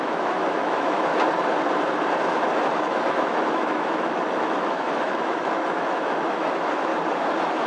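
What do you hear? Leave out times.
Car interior driving noise.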